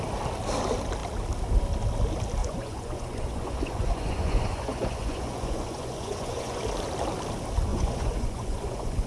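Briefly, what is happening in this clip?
Wind buffeting the microphone on a small sailboat, with water rushing and splashing along the hull.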